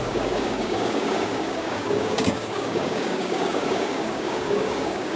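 Steady rushing noise of a building's air handling, with one sharp click about two seconds in; the rush thins out a little near the end.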